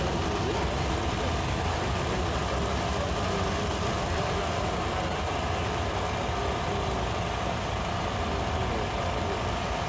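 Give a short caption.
Indistinct voices of a group talking over a steady mechanical hum.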